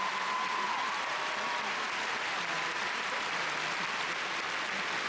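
Large arena crowd applauding steadily after a figure skating performance. A single high call from the crowd is held over the applause through the first couple of seconds, and more high calls rise in near the end.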